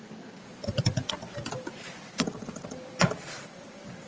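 Typing on a computer keyboard: a run of light keystrokes, then two louder single key clicks less than a second apart.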